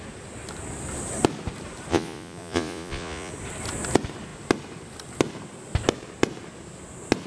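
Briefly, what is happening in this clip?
Fireworks display: about twenty sharp bangs from bursting shells at irregular intervals, sometimes two or three in quick succession.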